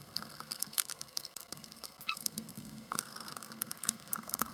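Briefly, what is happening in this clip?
Small Phillips screwdriver backing screws out of the plastic back shell of a VEX IQ controller, played fast-forward: rapid scratchy clicks and squeaks of the tip turning in the screw heads, with light taps of the plastic being handled.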